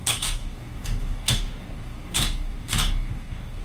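Plastic Valk 3x3 speedcube being turned by hand: about six faint clicks as its layers snap through a short run of turns.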